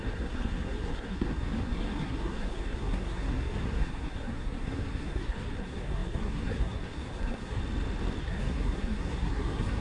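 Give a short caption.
KTM 1290 Super Adventure S's V-twin engine under way, with a heavy rush of wind on the microphone.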